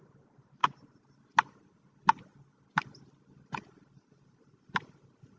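Paintbrush tapped sharply to flick paint onto a canvas: seven crisp taps, roughly one every three-quarters of a second.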